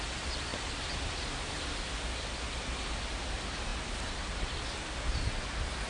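Outdoor wind noise: a steady hiss with rustling vegetation and uneven low rumbling from wind on the microphone.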